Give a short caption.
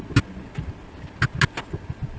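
Irregular small clicks and taps of a soldering iron and a metal pick against circuit board pads while capacitors are desoldered and replaced.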